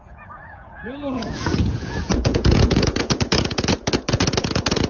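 Snow geese calling, then from about two seconds in a rapid volley of many shotgun shots fired close together.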